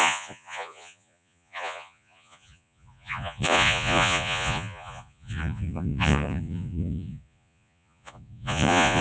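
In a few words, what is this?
water splashing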